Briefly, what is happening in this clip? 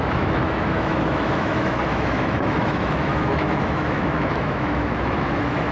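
Distant wide-body twin-engine jet airliner on the runway.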